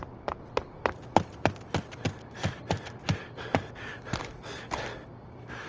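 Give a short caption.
A man gasping and panting hard for breath after running.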